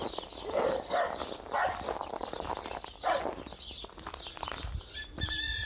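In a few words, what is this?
footsteps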